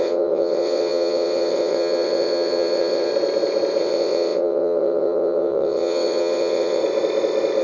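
Hydraulic pump of a 1/14 scale RC crane truck running steadily, with a fast, even pulse, as the hydraulic crane is folded back.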